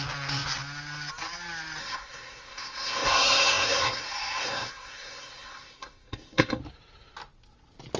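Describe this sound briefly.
Small cordless rotary tool spinning against a corroded terminal tab, cleaning the tarnish off it; its motor whine dips and rises in pitch as it is pressed on and eased off, with two short pauses.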